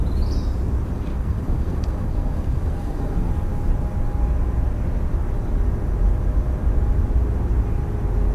Inclinado Park, Topógrafos, Panorama, León, Gto., Mexico - Parque inclinado a las seis treinta y nueve de la mañana.
Some birds and urban noises at six thirty-nine in the morning at Inclinado Park.
I made this recording on April 13th, 2019, at 6:39 a.m.
I used a Tascam DR-05X with its built-in microphones and a Tascam WS-11 windshield.
Original Recording:
Type: Stereo
Algunas aves y ruidos urbanos a las seis y treinta y nueve de la mañana en el Parque Inclinado.
Esta grabación la hice el 13 de abril 2019 a las 6:39 horas.
Guanajuato, México, 13 April 2019, 06:39